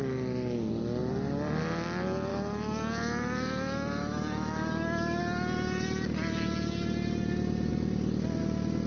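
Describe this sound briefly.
Kawasaki Ninja sport bike engine revved again and again in quick throttle blips, its pitch jumping up and falling back.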